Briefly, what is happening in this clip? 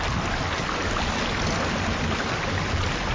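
Steady wash of water rushing along a sailboat's hull under sail, with wind rumbling on the microphone.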